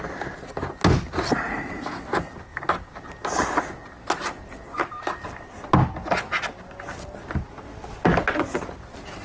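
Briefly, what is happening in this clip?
Hands and a plastic pry tool working on an SUV's plastic cargo-area trim: irregular clicks and knocks, with a few louder sharp knocks.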